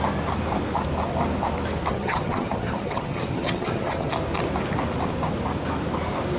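Domestic rabbits chewing leafy greens: a faint, quick, regular run of crunching ticks, with a few sharper clicks in the middle.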